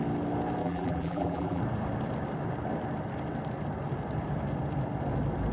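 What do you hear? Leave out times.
2017 Camaro SS 1LE's 6.2-litre V8 running steadily at part throttle around 3,000 rpm, heard from inside the cabin, its pitch rising and falling gently a few times. Under it is a steady hiss of tyres and spray on the wet track.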